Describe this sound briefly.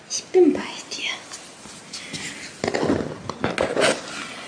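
A person whispering softly.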